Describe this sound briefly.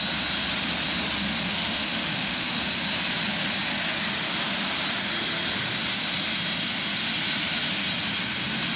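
Jet dragsters' turbojet engines running at the starting line: a steady, loud roar with a high whine.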